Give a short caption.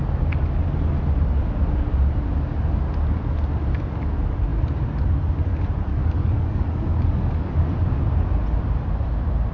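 Steady low rumble of riding an electric mountain bike, wind on the microphone with tyre noise, with a few faint short chirps or clicks.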